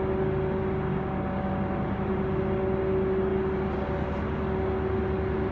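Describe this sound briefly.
Steady machinery hum in a hydroelectric plant's switchgear room: several held tones over an even rushing noise, unchanging throughout.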